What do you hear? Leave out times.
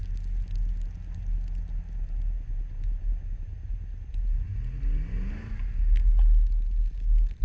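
Lifted Chevrolet Avalanche's V8 running through an aftermarket Dynomax Bullet exhaust while it ploughs through deep snow, with a heavy wind rumble on the outside-mounted camera and snow crunching under the tyres.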